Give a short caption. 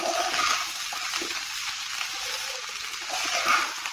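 Egg fried rice sizzling in a hot pan as it is stirred and tossed with a metal slotted spatula, with a few sharp scrapes of the spatula against the pan.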